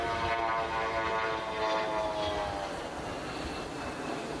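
Be-200 amphibious aircraft's twin turbofan engines passing by, their tone falling slowly in pitch and fading out about three seconds in, over a rumble of wind.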